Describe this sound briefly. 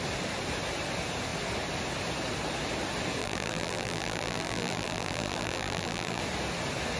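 Steady rush of mountain river water in a rocky gorge.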